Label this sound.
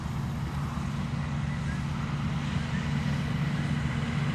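tractor engine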